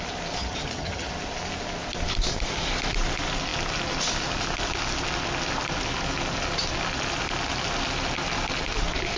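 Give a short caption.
A sauce dish sizzling in a frying pan: a steady sizzle.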